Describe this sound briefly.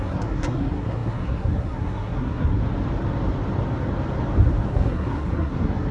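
Steady road and engine noise inside a car cruising at highway speed, with a couple of brief low bumps.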